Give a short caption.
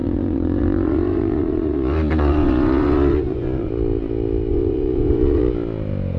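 Honda Bros 150's single-cylinder four-stroke engine running under throttle.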